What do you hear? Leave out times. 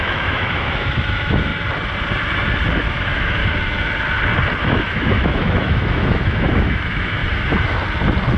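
Heavy wind rush over the microphone from an Apollo Ghost electric scooter ridden hard at about 30 to 37 mph. Under it the scooter's motors give a faint whine that drifts up and down in pitch with the speed.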